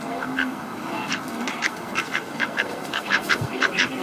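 A duck quacking in a fast run of short, faint quacks, about four a second, coming quicker after the first second.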